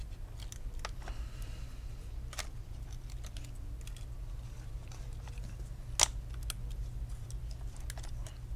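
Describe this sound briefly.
Light, scattered clicks and taps of a laptop motherboard and its plastic chassis being handled and eased loose by gloved hands.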